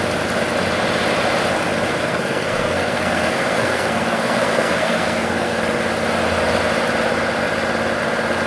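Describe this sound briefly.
Small river motor cruiser's engine running at low speed as it passes: a faint, steady hum that does not rise or fall.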